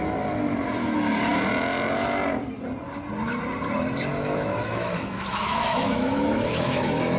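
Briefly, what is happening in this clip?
Drift cars sliding sideways with the tyres skidding and screeching, the engines revving up and down again and again as the throttle is worked through the slide.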